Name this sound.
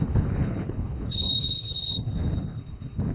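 whistle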